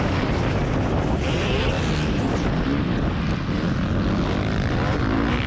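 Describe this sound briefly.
Motocross bike engine heard from on board while racing, revving up hard and dropping back as it shifts and rolls off, again and again.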